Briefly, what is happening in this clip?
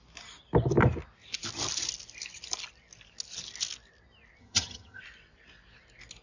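Knife carving a whole spit-roasted boar, cutting through the crisp skin with tearing, crunchy sounds.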